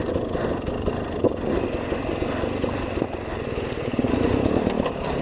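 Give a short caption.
Enduro dirt bike's engine running with shifting revs as it rides a rough, rocky trail, with frequent knocks and rattles from the bike over the stones.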